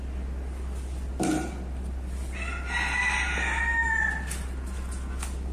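A rooster crows once, a drawn-out call of about two seconds near the middle that falls away at the end. A sharp knock sounds shortly before it, over a low steady hum.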